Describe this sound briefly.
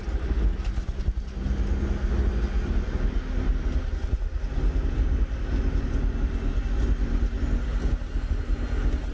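Truck engine running under way with tyre and rumble noise on a gravel track, heard from inside the cab; the engine note rises and falls as the speed changes.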